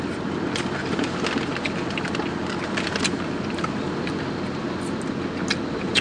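Steady hum and rush of a car's engine and air conditioning running inside the cabin, with many scattered sharp clicks of chewing and handled food wrappers.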